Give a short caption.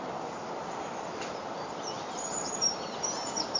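Outdoor wetland ambience.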